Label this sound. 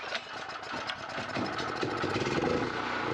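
generator engine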